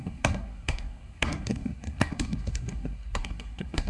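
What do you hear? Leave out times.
Keystrokes on a computer keyboard, typing out a short command at an uneven pace, with a few louder key presses among them.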